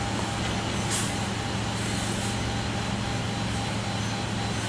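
A steady low hum over an even hiss of background noise, unchanging throughout.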